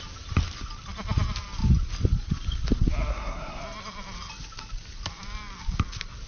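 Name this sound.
sheep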